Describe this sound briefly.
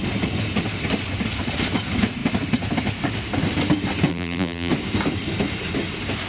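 An LDH1250 diesel-hydraulic locomotive passing close by.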